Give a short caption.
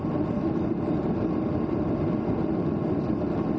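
Steady engine and airflow noise of a jet airliner heard inside the cabin while it climbs out after takeoff.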